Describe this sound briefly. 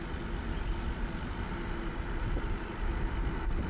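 Wind rumbling and buffeting on the microphone of a camera carried on a moving bicycle, with a faint steady hum underneath.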